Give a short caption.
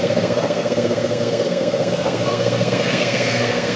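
Hovercraft engines and lift-thrust fans running on the river.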